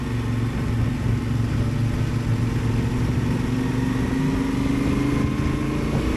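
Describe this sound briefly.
Yamaha Ténéré 700's parallel-twin engine running at road speed, its revs rising and falling several times as the rider accelerates and eases off, over steady wind and road noise.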